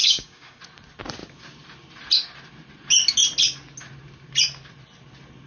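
Lovebirds giving short, high, sharp chirps: one at the start, one about two seconds in, a quick run of several a little after three seconds, and one more near the end.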